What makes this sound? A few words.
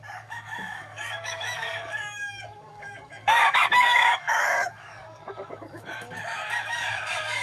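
rooster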